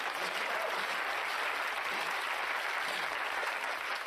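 Studio audience applauding, many hands clapping steadily, fading slightly near the end.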